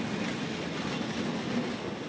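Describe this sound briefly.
Freight train of hopper wagons rolling slowly past as it pulls out of a station.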